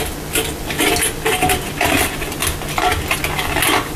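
Stainless steel dog bowl being handled and turned in the hands, giving faint, irregular light clicks and taps of fingers on metal.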